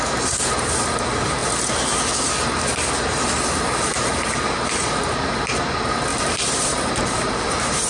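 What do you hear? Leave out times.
A sheet of paper being folded and creased by hand: soft rustling and rubbing with scattered sharp crinkles and clicks as the folds are pressed down, over a steady background hum.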